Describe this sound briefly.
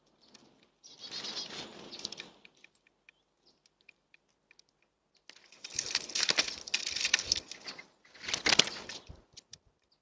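Mourning doves and finches at a seed feeder: light pecking clicks on seed.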